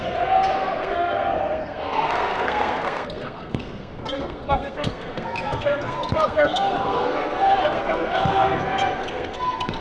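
A basketball being dribbled on a hardwood court, with many short sharp strikes, under the voices of a crowd that swell briefly about two seconds in.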